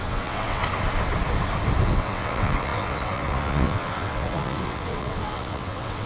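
Electric radio-controlled racing trucks whining faintly as they pass, the pitch rising and falling, over a steady low rumble.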